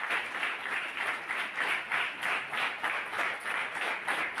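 A crowd clapping together in a steady rhythm, about three claps a second.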